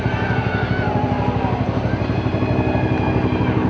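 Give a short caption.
A steady engine drone with a fast, even pulsing beat, over a faint murmur of crowd voices.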